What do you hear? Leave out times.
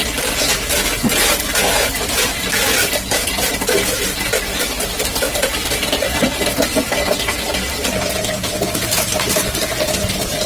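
Pots and utensils clinking and knocking amid water sounds.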